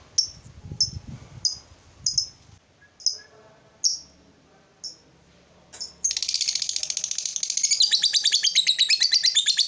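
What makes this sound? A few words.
lovebird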